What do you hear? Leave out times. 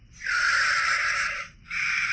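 Paced breathwork breathing.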